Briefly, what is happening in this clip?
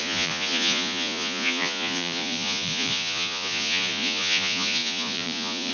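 Bicycle tyres rolling over a wet, gritty lane, giving a steady crackling hiss with many small ticks, as the bike is towed along by a running dog.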